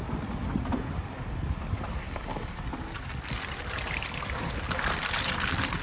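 Suzuki Jimny's tyre rolling over a dirt and gravel track, with wind buffeting the microphone. From about three seconds in, a splashing hiss as the wheel runs through wet mud.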